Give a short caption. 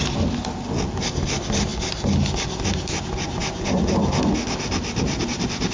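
Faber-Castell Pitt pastel pencil scratching softly on Pastelmat paper in many quick, short strokes as fur is laid in.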